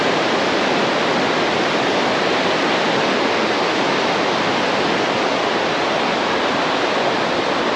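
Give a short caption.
Surf breaking on a beach: a steady rushing noise with no separate wave crashes standing out.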